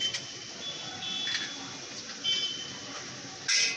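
Spatula stirring and scraping a carrot-and-prawn stir-fry in a metal pan, with several short high-pitched squeaks from metal scraping on metal. Near the end a single sharp clank, the loudest sound, as the spatula knocks against the pan.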